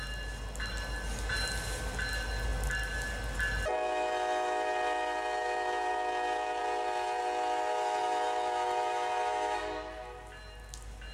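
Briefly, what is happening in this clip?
Freight train of empty intermodal well cars rolling past.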